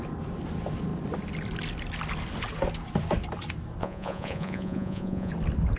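Small baitcasting reel being wound in over wind and water noise around a kayak. A few sharp knocks come about two and a half seconds in, and heavy low thumps come near the end as the catch is lifted.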